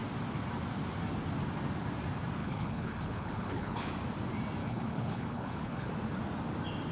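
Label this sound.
insects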